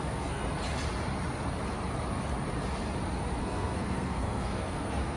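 Steady low rumble of idling trucks and city street traffic, with no rise or fall of a siren.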